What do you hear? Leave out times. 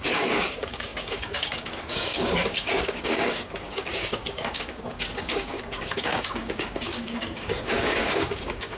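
Two people eating noodles: repeated slurping with chopsticks clicking against china plates, in many short bursts.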